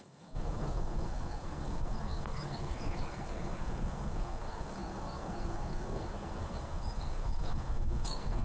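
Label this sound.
wind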